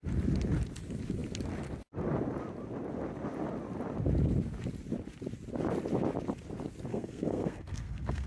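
Quick, regular footsteps of a hiker moving fast on a dirt trail, with wind buffeting the microphone.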